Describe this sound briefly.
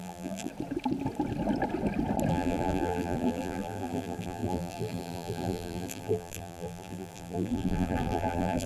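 Scuba breathing underwater.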